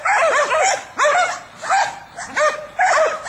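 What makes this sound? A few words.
dog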